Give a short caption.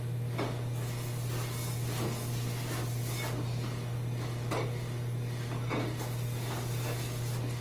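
Dishes and cutlery clattering and knocking at a commercial dishwasher station over a steady low machine hum, with a few stretches of hiss.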